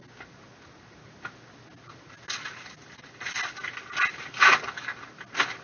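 Crinkling and crackling of a foil trading-card pack wrapper and plastic card sleeves being handled. It comes in irregular bursts starting about two and a half seconds in.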